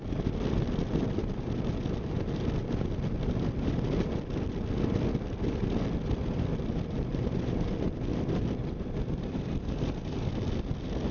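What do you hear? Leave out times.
Onboard sound of a V-twin cruiser motorcycle cruising steadily at highway speed: an even engine rumble mixed with wind rush on the microphone, holding steady throughout without revving or gear changes.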